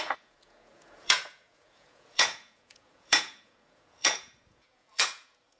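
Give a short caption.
Cherry log rounds being split with a hatchet.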